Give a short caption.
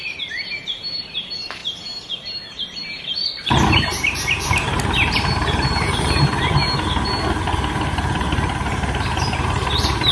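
Birds chirping in three short bursts.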